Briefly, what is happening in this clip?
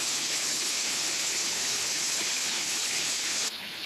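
Heavy rain falling steadily: a dense, even hiss with scattered ticks of drops striking.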